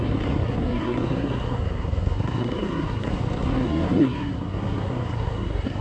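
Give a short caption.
Yamaha YZ450F's four-stroke single-cylinder engine heard from on board while riding. The revs rise and fall constantly with the throttle.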